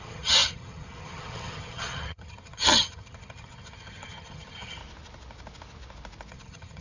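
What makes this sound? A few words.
breathing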